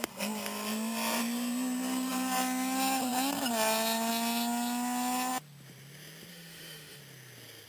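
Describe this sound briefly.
Rally car engines revving hard as one car after another accelerates flat out, each engine climbing in pitch through the gears. There are several separate passes, each cut off abruptly.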